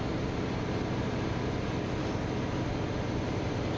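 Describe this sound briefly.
Nova Bus LFX transit bus heard from inside the passenger cabin while driving, its Cummins ISL9 diesel engine running steadily over road and tyre noise.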